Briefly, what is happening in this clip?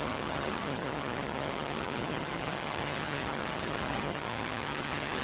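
Whitewater river rapids rushing steadily, with wind buffeting the microphone.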